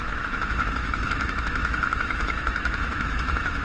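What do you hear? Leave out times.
Wind rushing over a GoPro Hero 3 camera in its housing during a descent under an open parachute.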